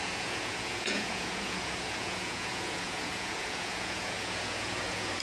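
A steel ladle knocks sharply against the dish about a second in and clinks lightly again near the end, over a steady background hiss.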